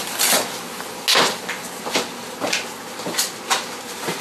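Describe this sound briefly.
Footsteps and scuffs of work shoes on a gritty concrete floor.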